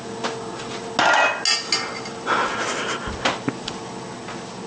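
Metal pot and utensils clattering at a stovetop: a loud clank about a second in, a sharp knock just after, then a few lighter knocks and scrapes.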